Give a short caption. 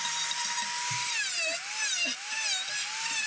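High-speed rotary carving tools, such as a cordless drill with a carving burr, whining steadily. The pitch dips each time the burr bites into the wood, over a rasp of wood being ground away, as the edges of chainsaw-carved sign letters are cleaned up.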